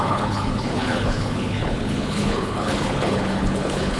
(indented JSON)
{
  "title": "hilden, bismarckpassage",
  "description": "klassische kleinstädtische einkaufspassage, schritte, stimmen, hintergrundsmusiken, mittgas\nsoundmap nrw:\nsocial ambiences/ listen to the people - in & outdoor nearfield recordings",
  "latitude": "51.17",
  "longitude": "6.94",
  "altitude": "56",
  "timezone": "GMT+1"
}